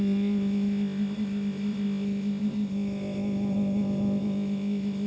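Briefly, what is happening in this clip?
Tricopter's electric motors and propellers running, heard from the camera on the craft itself: a loud, steady hum with a constant pitch.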